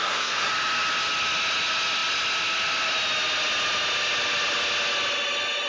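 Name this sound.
domino joiner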